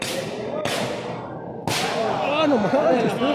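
Three sharp, loud slaps about a second apart, each ringing on in the hall: the crack of lucha libre wrestlers' open-hand chops in the ring. Voices shout in the second half.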